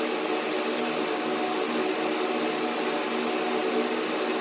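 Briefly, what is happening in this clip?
A steady mechanical hum: several fixed low tones over an even hiss, with no change in level.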